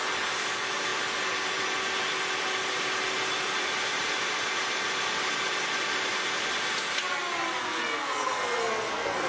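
Leblond Servo Shift engine lathe running, its headstock gear drive giving a steady whine over mechanical noise. About six and a half seconds in, the whine starts falling in pitch as the spindle slows down.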